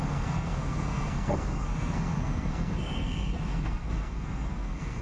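Road noise inside a moving car: a steady low rumble of engine and tyres. A short high beep sounds about two and a half seconds in.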